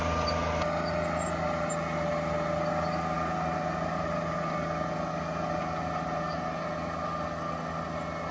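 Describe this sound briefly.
Allis-Chalmers crawler tractors' GM Detroit Diesel two-stroke engines running steadily under load while pulling ploughs, with a steady whine over the engine note.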